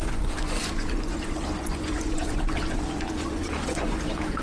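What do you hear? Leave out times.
Small fishing boat under way: a steady motor hum over low wind rumble on the microphone and water against the hull.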